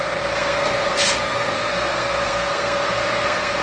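Steady background hum with a faint, even whine, and a brief soft scrape a little over a second in.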